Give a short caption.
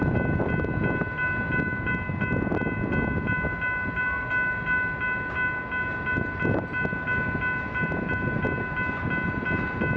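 Loaded freight cars of a BNSF manifest rolling past: tank cars and covered hoppers, with a continuous rumble and clatter of steel wheels on rail. A steady high ringing tone holds over it throughout.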